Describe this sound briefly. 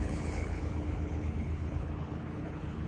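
An engine running steadily with a low, fast throb.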